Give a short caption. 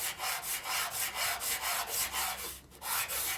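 Harley knucklehead main oil pump body being hand-sanded on sandpaper laid flat on a steel table.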